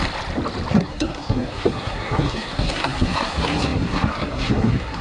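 A hooked fish thrashing and splashing at the water's surface as it is reeled in beside the boat, with wind buffeting the microphone.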